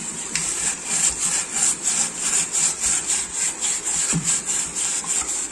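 Hand scrubbing the burnt inside of a steel pot, a rough scraping rub in quick back-and-forth strokes about four a second, starting just under half a second in. It is the sound of burnt residue being scoured off the pot's bottom.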